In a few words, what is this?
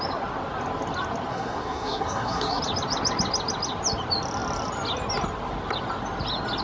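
songbird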